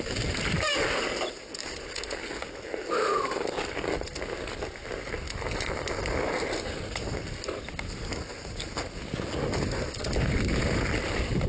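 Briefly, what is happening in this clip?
Mountain bike riding down a snowy trail: the bike rattles with many small knocks and clicks.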